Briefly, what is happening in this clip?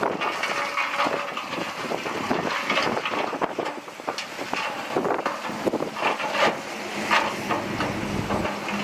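Komatsu D31P crawler dozer's diesel engine running steadily under load.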